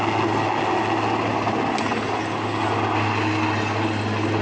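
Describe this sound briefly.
Helicopter flying a low display pass.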